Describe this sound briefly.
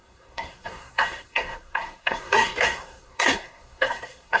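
Wooden spoon knocking against the side and bottom of a stainless-steel pot while stirring melted margarine and garlic.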